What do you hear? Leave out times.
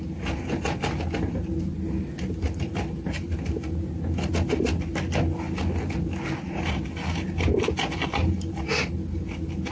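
Fingers pressing and poking granular bonsai soil into a pot around a juniper's roots: soft scattered crunching, scratching and small clicks of the grains, over a faint steady low hum.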